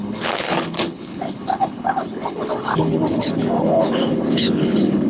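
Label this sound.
pigeon wings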